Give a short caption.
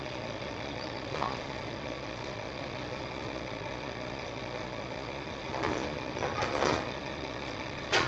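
Heavy diesel tipper lorry idling steadily.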